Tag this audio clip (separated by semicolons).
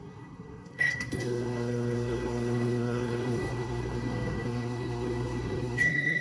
Heating-Up-Food; Kitchen; Machine; Microwave; Warm